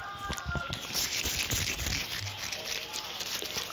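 Latex-gloved hands handling a small bottle close to the microphone: soft glove crinkles and scattered small clicks.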